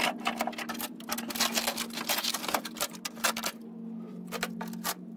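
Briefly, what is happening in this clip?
Rusted sheet-metal body panels of a 1965 VW Beetle being pulled and broken off by hand: irregular crackling, crunching and scraping, with scattered clicks from flakes of rust falling.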